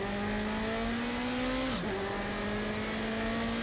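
Onboard sound of the Cheek C288's turbocharged Ford BDT four-cylinder racing engine under power. Its note rises slowly, dips briefly at a gear change about halfway through, then pulls on. The engine is running well short of its intended power.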